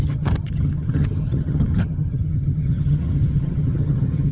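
A quad (ATV) engine running steadily. In the first two seconds there are several sharp knocks and clicks as a gloved hand handles the camera.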